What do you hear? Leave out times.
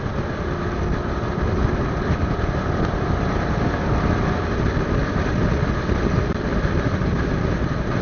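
Car driving at highway speed: steady road and tyre noise with the engine running underneath.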